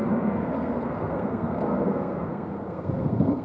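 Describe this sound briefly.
F-15E Strike Eagle's twin Pratt & Whitney F100 turbofans passing by on a go-around after an aborted landing approach.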